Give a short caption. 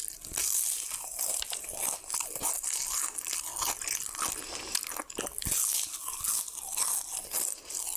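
Close-miked crunching and chewing of crisp fried sago papad: repeated sharp, irregular crunches as pieces are bitten off and chewed.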